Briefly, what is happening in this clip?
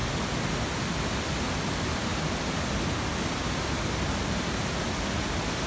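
Waterfall and rocky cascade rushing steadily.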